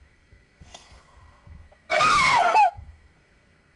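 A woman's loud, high-pitched squeal, under a second long, starting about one and a half seconds in. Its pitch wavers and dips, then jumps up at the end, loud enough to overload the microphone. A faint breathy sound comes a second before it.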